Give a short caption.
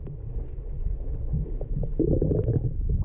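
Muffled underwater rumble and gurgle picked up by a camera submerged beside a boat hull.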